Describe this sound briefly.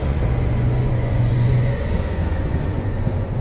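Cars passing on a road.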